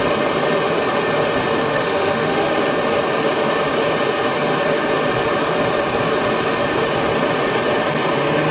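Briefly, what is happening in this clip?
Propane torch flame burning steadily with a constant hiss, held on a screw to heat it.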